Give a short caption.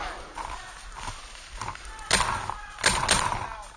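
Paintball markers firing: a few single shots.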